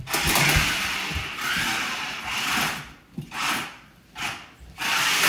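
Toy RC stunt car's small electric motors whirring as it is driven, in spurts that drop out briefly about three and four seconds in.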